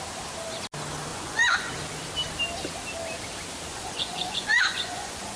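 Helmeted friarbird calling: two loud short calls about three seconds apart, with a few softer short notes between them and just before the second.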